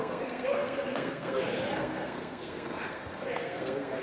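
Indistinct voices of people around a wrestling mat, with a few light thuds of wrestlers' feet on the mat.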